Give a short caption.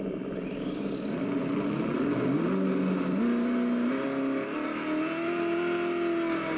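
RC car engine sound kit playing a simulated car engine through its speaker.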